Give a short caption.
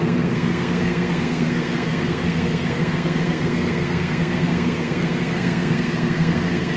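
Steady machine hum, with several unchanging low tones and a faint high whine.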